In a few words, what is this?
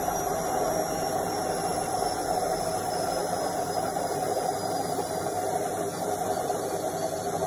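washing machine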